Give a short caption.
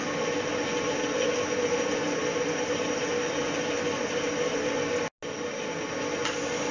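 Ultrasonic tank with liquid circulation in operation: a steady mechanical hum with a few steady tones.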